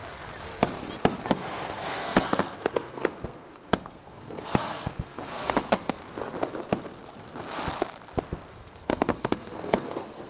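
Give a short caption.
Aerial fireworks display.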